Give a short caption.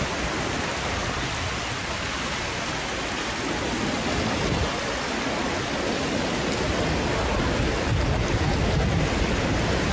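Steady rush of a fast-flowing creek running high.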